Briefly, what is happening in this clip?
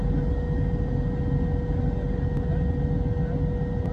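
Helicopter turbine and rotor noise.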